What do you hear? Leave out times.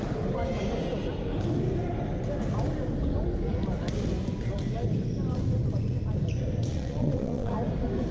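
Badminton rackets striking a shuttlecock in several sharp hits, over the steady echoing din and voices of a busy sports hall full of courts in play.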